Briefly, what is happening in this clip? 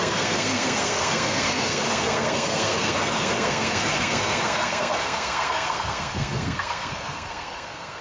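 Two DB Class 218 diesel locomotives working in tandem pass at speed with an InterCity train.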